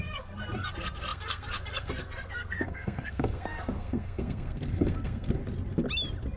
Fisksätra marina - Le oiseaux du ponton
Stockholms län, Svealand, Sverige, 5 May, ~17:00